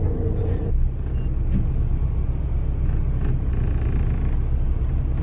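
Scania K400 coach's diesel engine idling steadily, a low hum heard from inside the upper deck of the double-decker bus. A higher droning tone drops out about half a second in.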